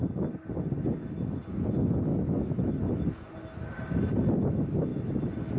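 Jet engines of a Japan Airlines Boeing 777 rumbling as it rolls along the runway, mixed with gusty wind buffeting the microphone. The rumble dips briefly a little after three seconds in.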